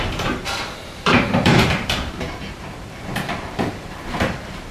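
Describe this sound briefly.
Irregular knocks, clicks and short scrapes from a flush-mount ceiling light fixture and screwdriver being handled while the fixture is fitted to its ceiling mount.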